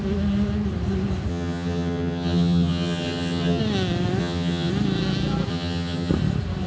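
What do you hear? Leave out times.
Several motocross bike engines running together at the starting line, their pitch wavering and rising and falling as the throttles are worked.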